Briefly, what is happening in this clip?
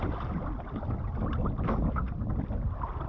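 Water rushing and splashing against the hull and outrigger float of a one-person outrigger canoe being paddled downwind through chop, in irregular splashes, with wind buffeting the microphone.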